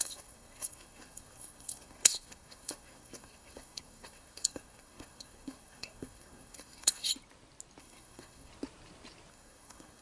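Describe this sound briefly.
Eating sounds over a bowl of motsu nikomi (simmered offal stew): a metal spoon clicking and scraping against a ceramic bowl, and chewing, as scattered irregular sharp clicks over a faint hiss.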